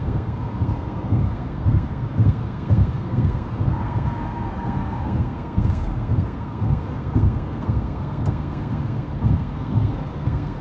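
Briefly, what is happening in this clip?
Road and tyre noise inside a car cruising at highway speed: a steady low rumble with small irregular bumps and a faint steady high tone.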